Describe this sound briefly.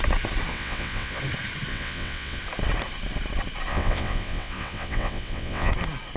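Knocks, clicks and low rumbles of a rider-carried camera jolting along a wet dirt trail while riding a unicycle, with three heavier rumbling bumps.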